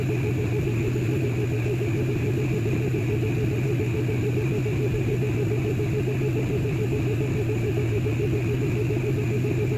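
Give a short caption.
Longer Ray 5 10-watt diode laser engraver running a job: a steady mechanical hum from its head's cooling fan and gantry stepper motors.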